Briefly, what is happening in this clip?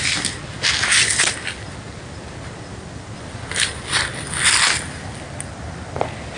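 Footsteps crunching on dry leaf litter and twigs.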